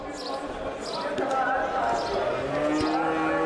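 A cow mooing: one long, low call in the second half, over the chatter of a crowd. A few sharp knocks sound through it.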